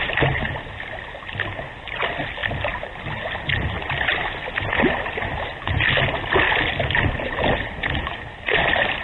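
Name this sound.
kayak paddle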